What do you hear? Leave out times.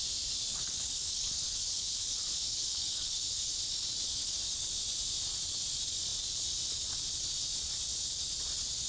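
Steady, dense chorus of buzzing insects in high summer, unbroken throughout, with faint footsteps on a path ticking at about walking pace.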